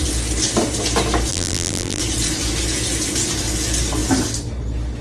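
Kitchen sink faucet running water, with a few light knocks of things being rinsed under it; the flow stops about four and a half seconds in.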